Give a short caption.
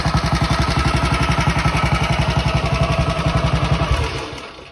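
Custom 611cc BSA Gold Star single-cylinder motorcycle engine idling with an even, rapid beat shortly after a cold start.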